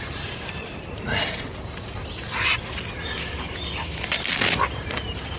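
Fabric flaps of a dog anxiety vest rustling as they are wrapped and pressed shut around a husky, with one louder, half-second tearing rasp about four and a half seconds in, typical of a hook-and-loop strap being pulled open and re-stuck.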